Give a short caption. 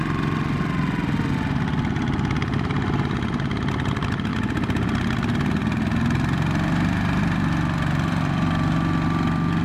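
Single-cylinder diesel engines of several Kubota ZT155 two-wheel walking tractors running steadily as they pull loaded trailers.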